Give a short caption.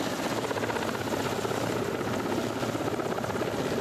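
Mil Mi-17-type military transport helicopter, its main rotor and turbine engines running as it passes low overhead and comes in to land.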